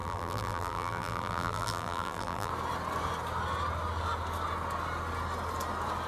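A large flock of laying hens calling all at once, a dense, continuous chorus of overlapping clucks and squawks, over a steady low hum.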